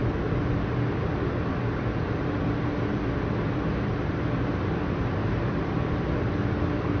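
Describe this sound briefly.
Calgary Transit CTrain light rail train running alongside the platform: a steady rumble with a low hum.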